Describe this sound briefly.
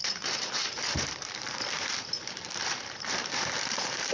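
A cat moving around inside a shiny plastic bag.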